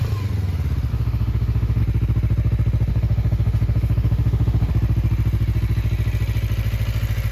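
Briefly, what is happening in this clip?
Suzuki GSR250's 248 cc parallel-twin engine running through a WR'S slip-on muffler.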